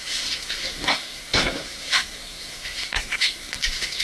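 Plastic bag crinkling and rustling in irregular short bursts as a cat plays with it, with a sharper crackle about three seconds in.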